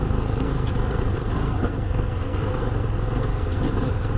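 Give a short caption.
Yezdi Scrambler's single-cylinder engine running steadily while the motorcycle is ridden, with wind rush over the microphone.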